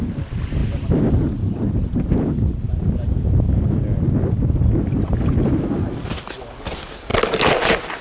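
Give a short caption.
Wind buffeting the camera microphone as a steady low rumble.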